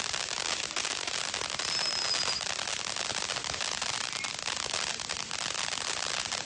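Ground fountain fireworks spraying sparks: a steady loud hiss thick with rapid crackles and pops, with a short high whistle just over one and a half seconds in.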